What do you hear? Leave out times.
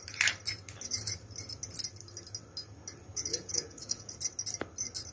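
Metal spoon scraping and clicking against an aluminium baking tin while spreading thick white sauce over a bread-lasagna layer: a continuous run of quick, high, scratchy ticks with a few louder scrapes.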